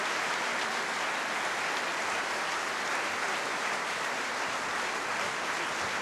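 Audience applauding steadily, the dense even clatter of many hands clapping.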